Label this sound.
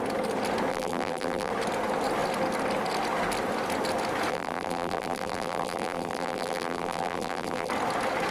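machinery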